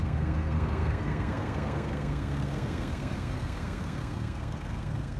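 Engine of a double-cab pickup truck idling steadily, with an even hiss over it.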